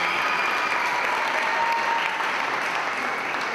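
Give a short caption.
Audience applauding steadily.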